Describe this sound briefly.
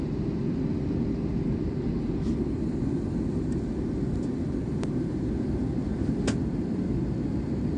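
Steady airliner cabin noise at a window seat in flight: turbofan engines and rushing air making an even, low rumble.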